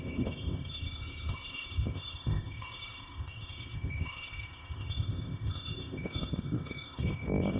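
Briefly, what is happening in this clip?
Hanging metal tube wind chimes ringing, many clear overlapping tones struck and fading one after another, over a low, gusty rumble.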